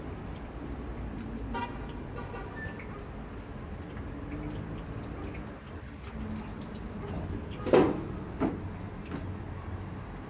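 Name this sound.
frying oil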